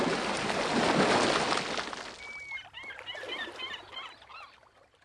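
A loud rushing noise that fades over the first two and a half seconds, then a quick run of small bird chirps for about two seconds that fades away.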